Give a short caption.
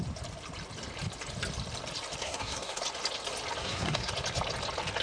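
Engine oil draining from a Nissan Y60 Safari's oil pan through a hose on a quick-drain oil cock, pouring and gurgling steadily.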